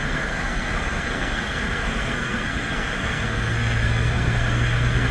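Inside the cabin of a BMW F10 M5: a steady hum of road and wind noise under the low drone of its V8 engine, which grows louder about two-thirds of the way through while holding its pitch.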